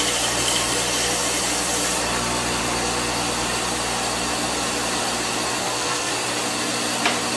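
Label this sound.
belt sander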